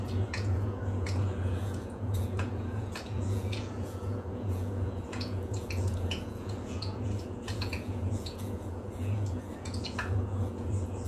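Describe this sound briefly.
Scattered light clicks and soft taps of raw dough balls being rolled and coated in sesame seeds on a plate, with a steady low hum running throughout.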